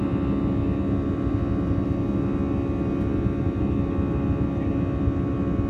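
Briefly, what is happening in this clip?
Airbus A319 jet engines running at climb thrust just after take-off, heard inside the cabin: a steady, loud rushing noise with a steady hum of several tones over it.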